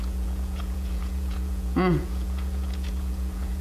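Someone chewing a bite of crispy fried chicken drumstick, with faint soft crunches, over a steady low hum. About two seconds in comes one short voiced "mm" of the voice.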